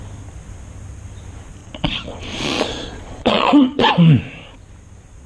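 A person coughing twice in quick succession, after a sharp click and a short rush of breath.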